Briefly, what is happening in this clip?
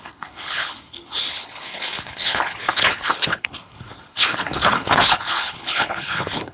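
Paper pages of a drawing notebook rustling and flapping as they are turned by hand: a string of irregular swishes and crinkles.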